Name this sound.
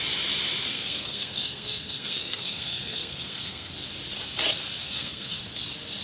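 brush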